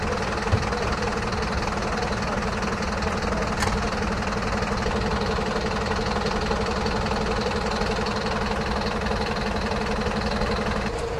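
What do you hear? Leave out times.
Vehicle engines running steadily at idle, a continuous low drone with a few faint clicks.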